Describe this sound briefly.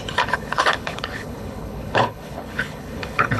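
Hollow plastic toy cookware and toy food being handled: scattered clicks, taps and knocks of a plastic pot, lid, plate and bowl.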